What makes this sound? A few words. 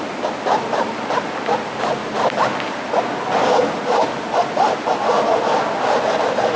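paintbrush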